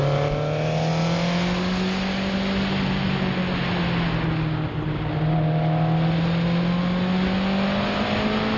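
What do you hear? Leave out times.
Racing sidecar outfit's engine heard from on board, pulling hard.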